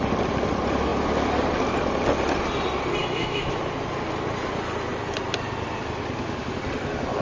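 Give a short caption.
Motor scooter running on the move, its engine hum mixed with road and wind noise, with a few short knocks from bumps along the way.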